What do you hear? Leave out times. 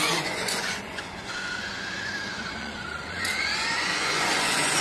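Traxxas E-Revo 2.0 radio-controlled monster truck driving on asphalt: its electric motor whines, rising and falling in pitch with the throttle, over tyre noise.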